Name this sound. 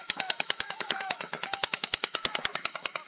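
paintball marker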